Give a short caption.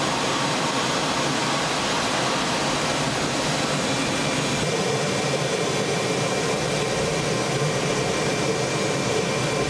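AH-64D Apache Longbow turbine engines running: a steady jet-like noise with a few thin whining tones.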